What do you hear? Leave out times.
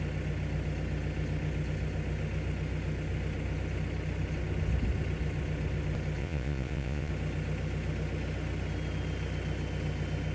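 A Massey Ferguson tractor's diesel engine running.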